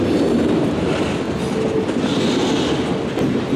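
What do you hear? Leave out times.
Autorack freight cars rolling past, their steel wheels clicking over the rail joints in a steady rumbling rattle.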